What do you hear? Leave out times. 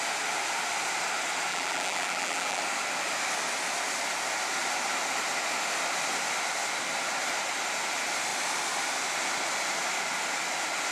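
Steam venting from a 600 MW power-plant boiler: a loud, steady hiss that holds unbroken throughout.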